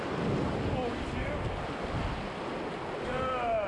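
Whitewater rapids on the Arkansas River rushing and churning loudly around an inflatable raft as it runs the rapid.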